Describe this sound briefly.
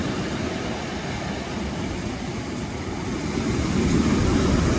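Rough sea surf breaking on a pebble beach.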